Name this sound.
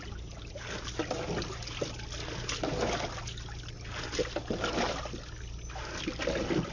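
bailing water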